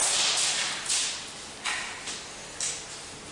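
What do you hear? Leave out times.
Sharp, echoing cracks of an indoor airsoft skirmish.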